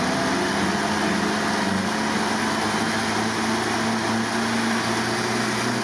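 Willys jeep's engine idling steadily, its pitch wavering slightly at first and then settling, running again after a hard no-start that was worked on by changing spark plugs.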